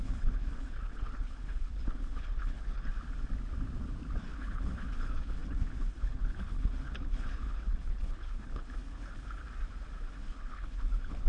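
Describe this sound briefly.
Water rushing and lapping along the hull of a canoe under way, in uneven surges, over a steady deep wind rumble on the microphone.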